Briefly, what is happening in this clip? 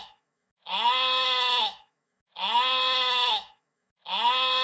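Sheep bleating.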